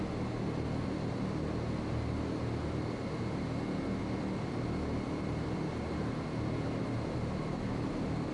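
Steady low rumble and hiss of a large indoor arena's background noise, with a faint steady high whine; no hoofbeats or voices stand out.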